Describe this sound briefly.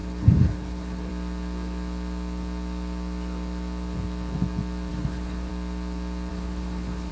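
Steady electrical mains hum with its overtones, picked up through the microphone and sound system.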